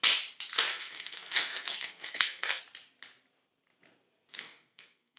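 Plastic packaging crinkling and crackling as hands handle and open a small pouch: a dense run of crackles for about three seconds, then a few scattered ones.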